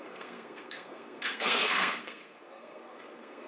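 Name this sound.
staple gun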